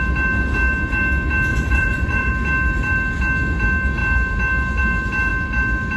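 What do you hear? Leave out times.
Freight cars of a mixed train, boxcars and tank cars, rolling past: a steady low rumble of wheels on rail, with steady high ringing tones running over it.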